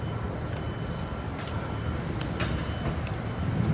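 Steady low rumble of city traffic, with a few faint ticks.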